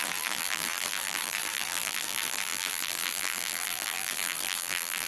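Arena audience applauding: many hands clapping in a steady, dense patter.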